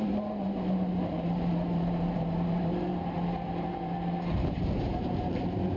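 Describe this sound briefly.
BMW Compact race car's engine under load, heard loud from inside the cabin.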